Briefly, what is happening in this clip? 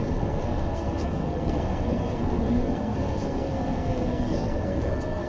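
Cabin noise inside a moving Scania OmniLink city bus: a steady rumble of engine and road with a thin constant whine.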